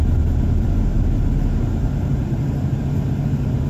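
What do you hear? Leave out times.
Low, steady rumble of a moving car heard from inside the cabin: engine and road noise.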